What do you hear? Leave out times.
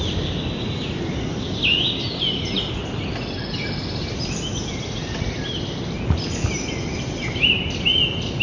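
Outdoor ambience of birds chirping over a steady background hiss. Short high chirps come throughout, with louder clusters of calls a few times.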